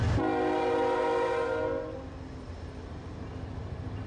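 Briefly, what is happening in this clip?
Air horn of a CSX GE ET44AH diesel locomotive blowing the grade-crossing signal, long, long, short, long.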